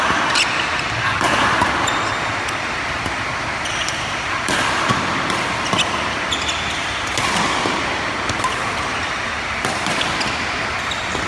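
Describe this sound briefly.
Badminton racket strikes on a shuttlecock during a doubles rally, sharp hits at irregular intervals, sometimes several in quick succession. There are short high squeaks from court shoes, over a steady background hiss.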